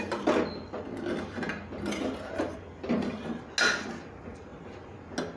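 Steel spoon scraping and knocking against a steel pan in irregular strokes, mashing lumps of coarsely ground rice paste into a little hot milk. There is a sharper knock about two-thirds of the way in.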